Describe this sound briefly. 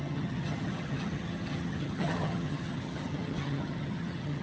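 Crane-mounted hydraulic brush cleaner working inside an open coal gondola wagon.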